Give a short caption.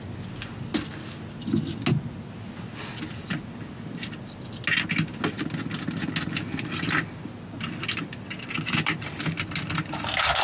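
Light plastic clicks and knocks of a small robot vacuum's shell being handled and fitted back together.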